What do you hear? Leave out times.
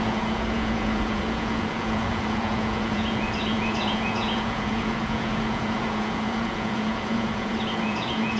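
A steady hum.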